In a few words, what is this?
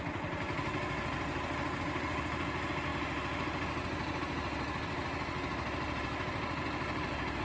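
outboard motor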